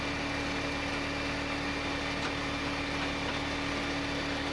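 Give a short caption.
Vehicle engine idling steadily.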